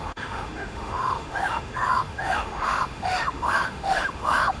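Domestic waterfowl calling over and over, about three calls a second, with a split-second gap just after the start.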